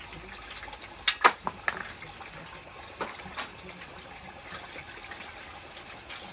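Hot peanut oil bubbling and sizzling in a turkey-frying pot. A handful of sharp metal clanks about one to three and a half seconds in, as a wire lifting hook knocks against the pot and the turkey rack.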